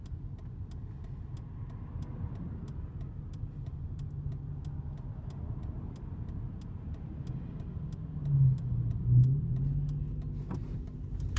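1999 GMC Suburban's 5.7 Vortec V8 running as the truck drives and accelerates around a corner, with two brief louder surges about eight and a half seconds in. A regular light ticking, about four a second, sounds over it. The engine is warmed up, and the knock the owner has been chasing, which softens as the engine warms, is almost gone.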